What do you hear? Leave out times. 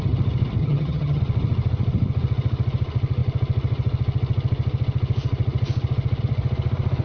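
Diesel engine of a Mitsubishi Fuso 220PS self-loader truck running steadily at low speed while hauling a Hitachi Zaxis 200 excavator on its deck.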